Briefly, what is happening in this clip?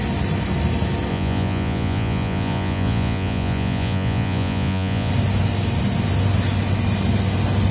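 A steady low mechanical hum under a faint hiss.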